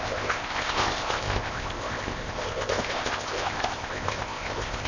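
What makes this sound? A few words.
waves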